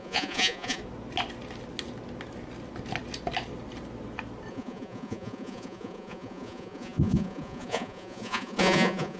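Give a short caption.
Light clicks and taps of a plastic food-chopper bowl as chopped cauliflower is tipped and knocked out into a glass bowl.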